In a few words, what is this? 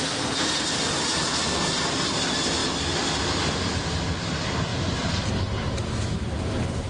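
jet airliner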